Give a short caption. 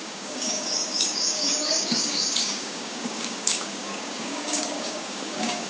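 A small bird chirping.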